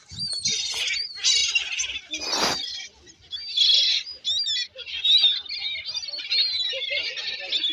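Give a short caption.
A flock of seagulls calling over one another: many high, sharp calls and short up-and-down sweeps overlapping throughout.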